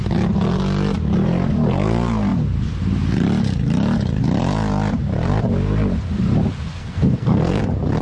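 ATV engine revving up and down repeatedly as the quad churns through a deep mud hole, with mud and water splashing around it.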